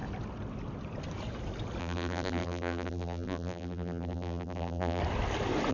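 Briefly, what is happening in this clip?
Seawater washing and gurgling against the rocks of a jetty, a steady noise with no distinct events.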